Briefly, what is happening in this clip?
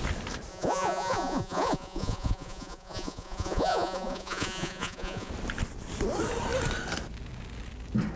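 Handling noises from a small camping stove being worked on inside a tent: irregular scraping and rustling with a few sharp clicks, and several short squeaks that bend up and down in pitch.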